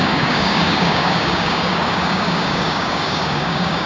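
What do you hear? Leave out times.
Diesel locomotive engines running steadily close by.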